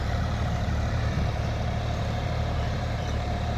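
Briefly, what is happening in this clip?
John Deere 5310 tractor's three-cylinder diesel engine running steadily as it works through a muddy paddy field, with a steady whine over the engine note.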